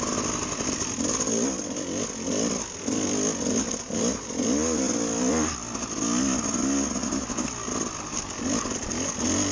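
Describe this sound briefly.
Dirt bike engine being ridden on a trail, its pitch rising and falling over and over as the throttle opens and closes.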